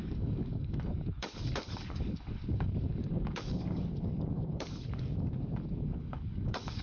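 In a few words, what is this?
rifle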